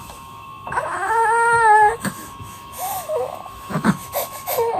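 A nine-week-old baby whining as it is laid down in its cot: one drawn-out cry about a second in, then short whimpers, with a soft knock about four seconds in.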